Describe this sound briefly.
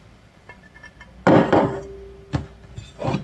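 Parchment paper crinkling and rustling as it is fitted into a metal baking tray. Later, a silicone pastry brush swishes olive oil across the paper in a run of short strokes.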